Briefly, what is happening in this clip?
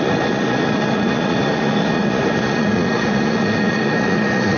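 Helicopter turbine engine and rotor heard from inside the cabin: a steady whine over the running rotor.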